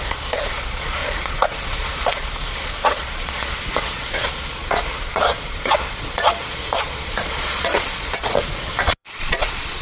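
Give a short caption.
Food stir-frying in a hot pan.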